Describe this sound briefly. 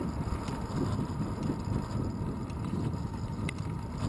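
Wind rushing over a handlebar-mounted GoPro Hero 2 on a moving bicycle, with tyre and road rumble: a loud, steady, buffeting low noise that swells and eases with no breaks.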